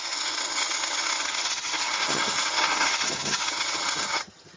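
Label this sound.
arc welder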